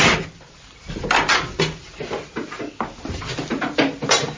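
Wooden barn door pushed open with a scrape at the start, followed by irregular knocks and taps of goats' hooves on the wooden doorway and boards as they step through.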